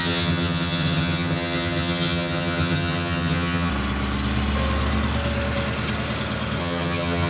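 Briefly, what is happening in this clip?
Scania R500's V8 diesel engine under way, heard from inside the cab, its note rising in pitch and loudness as the truck pulls.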